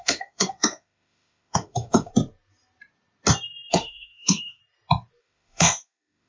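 Computer keyboard typing: single sharp keystrokes in short quick runs of three or four, with pauses of up to a second between runs.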